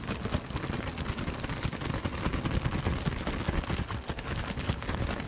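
A plastic bag of seasoned flour and egg-battered catfish chunks shaken hard by hand, making a continuous rapid crinkling rustle.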